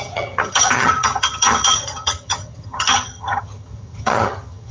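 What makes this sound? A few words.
fork and bowl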